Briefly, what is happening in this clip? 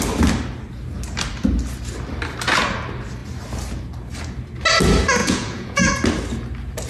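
Squeakers inside a stuffing-free snake dog toy squeaking over and over in quick runs as the dogs bite and tug it.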